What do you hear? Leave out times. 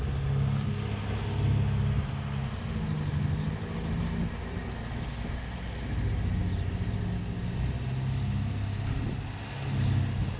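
1973 Volkswagen Westfalia bus's air-cooled flat-four engine running as the van drives.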